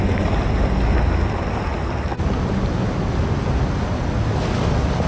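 Steady rushing noise of heavy rain, changing sharply about two seconds in to the rush of water pouring over a dam spillway.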